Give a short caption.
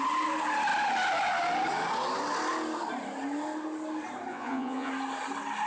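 A car doing donuts.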